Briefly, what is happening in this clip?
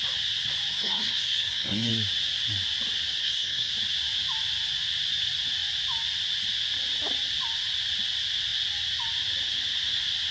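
Steady high-pitched drone of insects.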